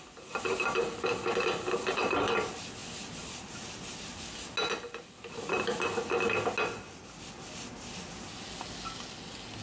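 Wooden spatula stirring and scraping diced onion, carrot, celery and garlic in a hot frying pan as they sauté, with a light sizzle underneath. The stirring comes in two busy spells, one at the start and another around the middle, then eases to the steady sizzle.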